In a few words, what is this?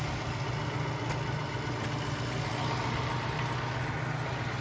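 tractor engine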